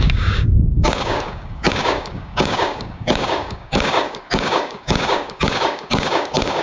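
Glock 48 9mm pistol firing a timed string of ten shots drawn from concealment. The first shot comes a little over half a second in, then the rest follow about every two-thirds of a second, a little faster toward the end.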